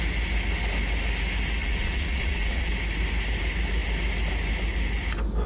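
Steady hiss of a dab being drawn through a hot Warhead banger tip and silicone tubing into a glass water rig as the concentrate vaporizes; it stops about five and a half seconds in.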